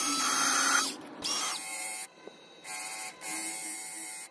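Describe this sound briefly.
Ridgid cordless rotary tool spinning a wire wheel against a rusty steel chisel, brushing off the rust.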